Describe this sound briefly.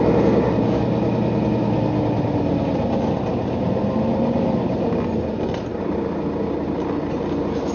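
Mercedes-Benz Citaro Facelift city bus's rear-mounted engine idling while the bus stands still, its note swelling and easing several times.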